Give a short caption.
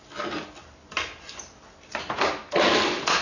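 Plastic food processor parts being handled: a string of short knocks, clicks and scrapes as the lid is taken off and the bowl is lifted from the motor base.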